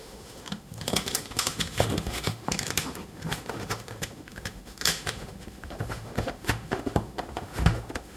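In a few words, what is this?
screwdriver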